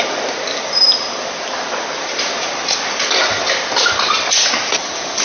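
Scattered light clicks and taps, sparse at first and coming thicker in the second half, with the loudest tap near the end and a brief high squeak about half a second in.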